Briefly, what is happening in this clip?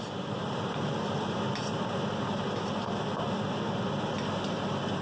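Shrimp, peas, carrots and ham cubes sizzling in a steel wok as a wooden spatula stirs and scrapes them, with scattered clicks and knocks of the spatula against the metal.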